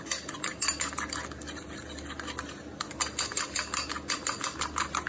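A metal fork beating eggs and grated parmesan in a ceramic bowl, clinking rapidly against the side of the bowl, with a short lull about halfway through.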